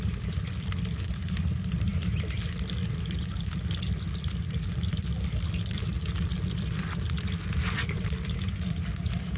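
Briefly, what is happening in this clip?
Wood fire of oak logs in a rusty drum fire pit crackling and popping, with many sharp ticks over a steady low rumble.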